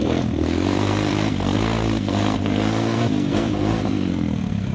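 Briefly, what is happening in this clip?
Trail motorcycle engine revving up and down as it is ridden off-road, with repeated knocks and clatter from the bike over rough ground.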